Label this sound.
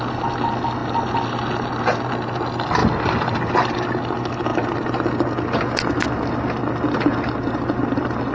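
slush machine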